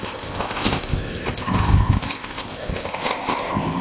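Shimano Steps E8000 mid-drive e-bike motor whining under pedal assist as the bike speeds up: a thin, steady whine that comes in about one and a half seconds in. Under it are the rumble of the tyres on a dirt trail and the clicks and rattles of the bike over bumps.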